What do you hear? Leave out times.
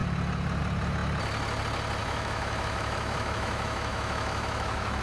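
Cummins ISC inline-six diesel engine of a Freightliner FL80 dump truck idling steadily.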